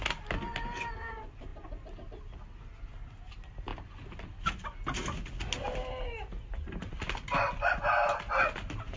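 Roosters calling, with three short arched calls: one about half a second in, one past the middle, and a harsher one near the end. Sharp clicks and scuffs fall between them.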